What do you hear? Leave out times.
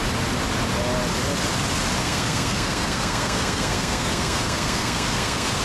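Mountain stream rushing loudly in a steady, unbroken roar of water. The stream is running high, swollen later in the day.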